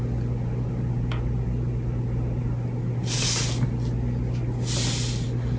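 Steady low electrical hum, with two short soft hisses about a second and a half apart in the middle.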